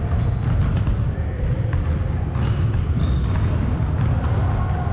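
A basketball bouncing a few times on a hardwood gym floor, with short high squeaks of sneakers on the floor, over a steady low rumble.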